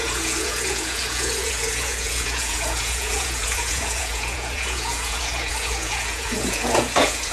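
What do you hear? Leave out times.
Chicken and vegetables sizzling in a cast-iron skillet: a steady hiss over a low hum.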